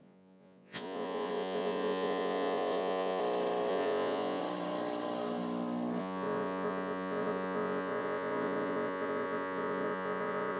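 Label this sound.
espresso machine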